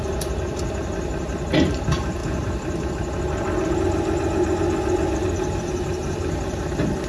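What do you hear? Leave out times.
A vehicle engine running steadily at idle, with scattered light clicks and three louder knocks.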